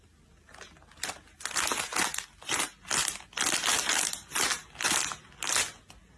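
A plastic packaging bag being crinkled in a hand: a quick run of short, sharp crackling bursts that starts about half a second in and stops shortly before the end.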